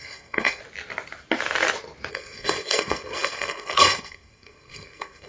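Handling of a plastic security camera and its cable: several short bursts of plastic rustling and crinkling, with a sharp click about three and a half seconds in.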